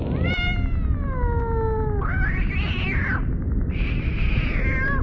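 Cat-like meowing and yowling: a long meow that falls in pitch, starting just under half a second in, then two shorter, harsher yowls.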